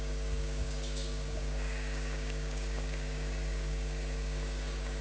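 Steady low electrical hum, with a couple of faint soft bumps about half a second to one and a half seconds in.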